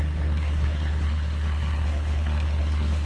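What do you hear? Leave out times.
Komatsu PC80MR-3 midi excavator's diesel engine running steadily.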